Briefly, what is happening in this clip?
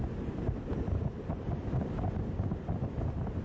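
Strong, gusty wind near a tornado buffeting the microphone, a dense low rush rising and falling unevenly.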